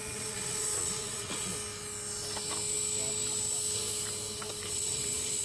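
Radio-controlled model helicopter in flight: a steady motor-and-rotor whine made of several tones at once. About one and a half seconds in, a short sweep falls in pitch in the high part, and a few faint ticks are heard.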